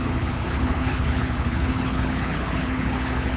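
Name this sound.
construction machinery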